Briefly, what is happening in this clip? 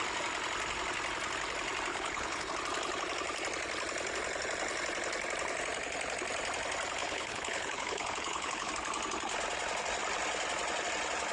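A small motor running steadily, driving the mini water pump, while its water pours and splashes onto the toy tractors.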